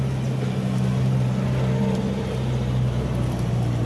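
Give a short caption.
An engine idling with a steady low hum.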